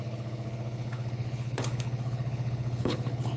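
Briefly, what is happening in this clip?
TIG welding rig running.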